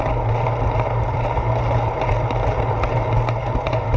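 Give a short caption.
Steady wind and road noise picked up by a handlebar-mounted GoPro Hero 4 on a moving bicycle rolling along a concrete path, with a constant low rumble and many small ticks and knocks from the bike's vibration.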